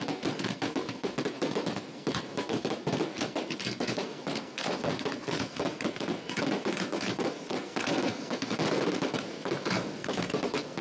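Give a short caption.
Fireworks going off.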